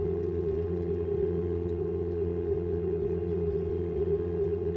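Airliner cabin during taxi: the jet engines run at low power as a steady drone, with one unchanging hum tone running through it.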